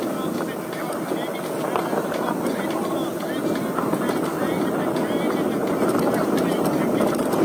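Steady wind rush over the microphone with tyre rumble from a mountain bike rolling down a dirt trail, with faint scattered rattles and clicks.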